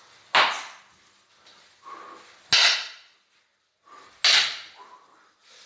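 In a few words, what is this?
stick strike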